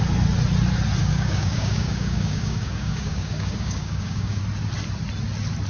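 Wind buffeting the microphone: a fluttering low rumble over a steady hiss, with a few sharp crackles of dry leaves about three and a half, four and a half and five and a half seconds in.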